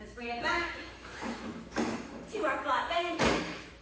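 An adjustable step-platform workout bench being reset from incline to flat, its backrest giving two sharp knocks, the second and louder about three and a half seconds in. A voice carries on underneath.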